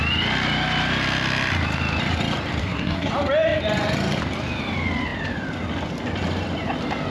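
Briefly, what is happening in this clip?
2022 Honda Grom SP's small single-cylinder engine running as the mini motorcycle rides off across the lot.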